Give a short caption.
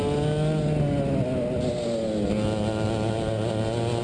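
Racing kart engine at full race pace, heard from on board. It revs up through the straights and drops in pitch when lifting for corners.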